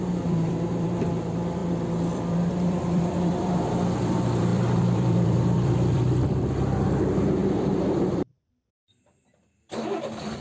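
Engine running with a steady hum that deepens a little about three and a half seconds in. It cuts off abruptly near the end, leaving a second or so of near silence before sound starts again.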